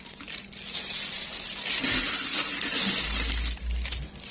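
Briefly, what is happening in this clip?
Pieces of salted fish coated in black tapioca paste being placed by hand into a large glass jar, with handling noise and light knocks against the glass.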